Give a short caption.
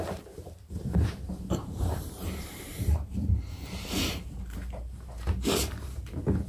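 Clothes being stuffed by hand into a front-loading washing machine drum: fabric rustling and brushing.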